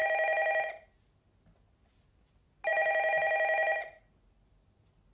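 Landline telephone ringing with a fast trilling tone: the end of one ring, then a full ring about a second long some three seconds later, with quiet between.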